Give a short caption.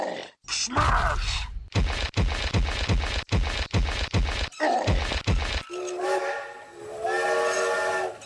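Steam-train sound: a run of rhythmic chugging.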